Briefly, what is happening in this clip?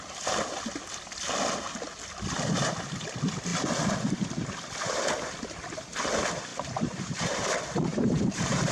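Muddy ditch water being bailed with a plastic bucket: repeated scoops and splashes as each bucketful is thrown out, in a quick steady rhythm.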